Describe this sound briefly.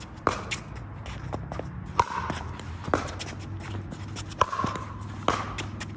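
Pickleball rally.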